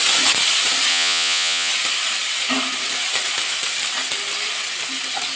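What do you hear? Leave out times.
Sliced onions sizzling as they fry in hot oil in a kadai, stirred with a wooden spatula.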